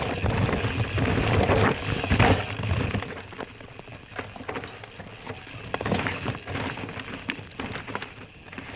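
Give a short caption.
Nomad LT mountain bike riding over dirt, roots and twigs: knobby tyres crunching and crackling, with rattles and clicks from the bike. The noise rises and falls several times.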